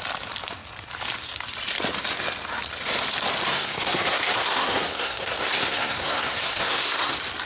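Palmetto and undergrowth rustling and crackling as someone pushes through it, in uneven bursts that are loudest about halfway through.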